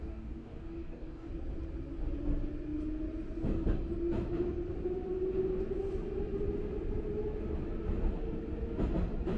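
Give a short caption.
Metro train heard from inside the carriage, running through a tunnel.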